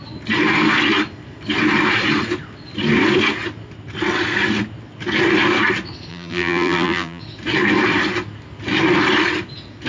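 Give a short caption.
Hand milking.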